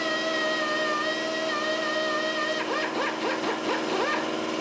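Handheld pneumatic sanding tool spinning up with a quickly rising whine and running at steady speed for about three seconds, then triggered in several short bursts, over a steady low hum.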